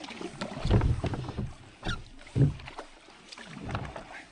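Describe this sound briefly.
Double-bladed kayak paddle stroking through calm water: splashing and dripping from the blades, with occasional dull low thumps.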